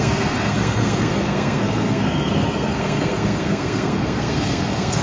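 Automatic wall rendering machine running: a steady mechanical noise with a faint low hum.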